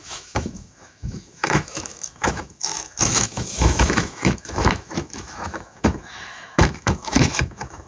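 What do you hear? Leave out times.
Thin cardboard tearing as the numbered doors of a chocolate box are pried open, with a paper chocolate wrapper crinkling and irregular sharp snaps and clicks throughout.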